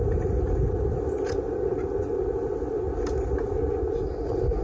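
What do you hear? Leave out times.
Compact tractor engine idling steadily.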